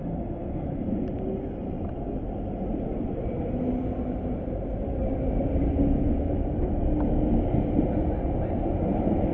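London Underground 1973 stock train pulling away from the platform, a steady low rolling rumble of wheels and motors that grows louder as it gathers speed, with faint rising tones through it.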